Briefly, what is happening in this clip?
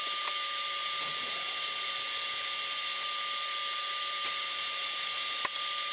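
TIG welding arc on steel pipe and plate.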